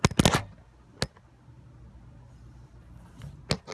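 Handling noise: a few short, sharp knocks and bumps, a quick cluster at the start, a single knock about a second in and another near the end, as the phone and the ring are handled and moved.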